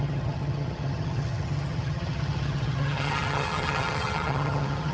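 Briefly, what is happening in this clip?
EMD diesel switcher locomotive working with a freight train, its engine giving a steady low drone, with two blasts of the air horn.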